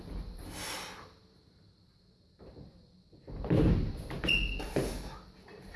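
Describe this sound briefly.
Loaded barbell with bumper plates knocking and rattling as it is lowered to the shoulders and jerked again.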